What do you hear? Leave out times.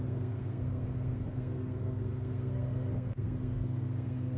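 Motorboat engine running steadily under way.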